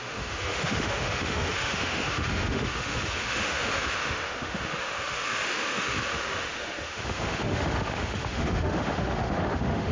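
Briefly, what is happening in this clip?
Heavy wind-driven rain and strong gusting wind of a tropical-depression storm, with wind buffeting the phone's microphone.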